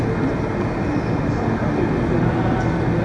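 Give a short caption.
Steady rumbling room noise of a large indoor hall, with indistinct voices mixed in and a few faint clicks.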